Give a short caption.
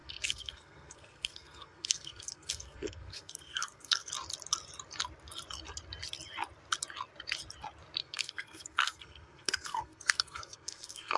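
Close-miked chewing of a mouthful of wet, mashed baked clay: an irregular, steady run of small crunches and moist crackles.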